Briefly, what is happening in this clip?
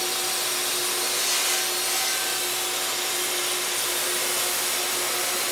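Shop machinery running steadily.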